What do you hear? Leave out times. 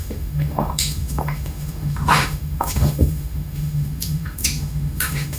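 A person chewing a mouthful of baked spaghetti: faint, irregular wet mouth clicks and smacks, over a steady low hum.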